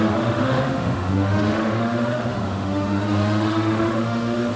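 Motorbike and scooter engines running close by, idling and revving a little, over the steady hiss of heavy rain.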